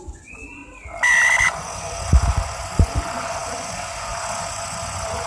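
Small DC hobby motors spinning the popsicle-stick rotors of a homemade bottle helicopter, switched on by connecting the battery: a short, loud, high tone about half a second in, then a steady whir with two low thumps.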